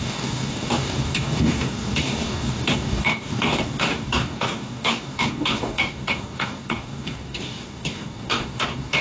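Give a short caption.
Ground pork stir-frying in a wok with a steady sizzle.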